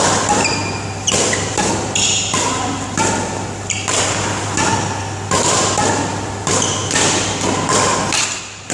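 Badminton racket strikes on shuttlecocks in a rapid hitting drill, sharp hits about one to two a second, echoing in a large hall. Short shoe squeaks on the court floor come between the hits.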